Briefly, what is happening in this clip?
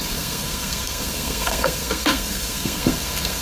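Tofu and minced pork sizzling steadily in a wok, with a few light clicks and taps scattered through.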